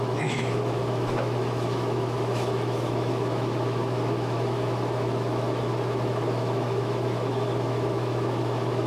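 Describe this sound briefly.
Steady machine hum, like a fan running.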